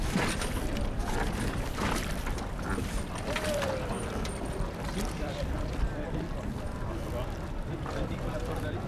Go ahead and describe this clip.
Soundscapes > Urban
River Pier
the sound of a moving pier caused by the passage of a small boat. Recorded with a Zoom H1essential.
field-recording, wood, waves, pier, trickle, splash, relaxing, nature, ambient